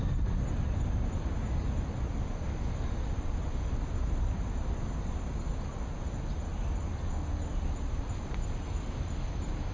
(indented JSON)
{
  "title": "和美山步道, Xindian Dist., New Taipei City - In the woods",
  "date": "2015-07-28 15:27:00",
  "description": "In the woods, Sound of thunder, traffic sound",
  "latitude": "24.96",
  "longitude": "121.53",
  "altitude": "32",
  "timezone": "Asia/Taipei"
}